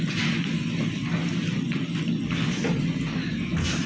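Plastic fidget spinners spinning on a wooden tabletop, a steady low whirr.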